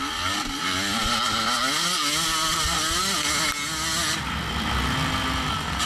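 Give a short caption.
Off-road dirt bike engine ridden through the gears, its pitch rising and falling again and again with the throttle.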